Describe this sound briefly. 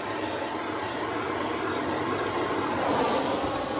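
Handheld propane torch burning with a steady hiss.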